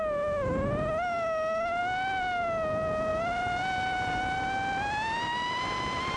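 Miniquad drone's brushless motors and propellers whining in flight, the pitch rising and falling with the throttle: it dips about half a second in, then climbs steadily to its highest near the end.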